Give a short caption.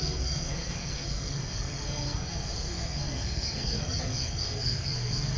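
Insects trilling in a fast, even pulse train, high-pitched and steady, with a few short breaks.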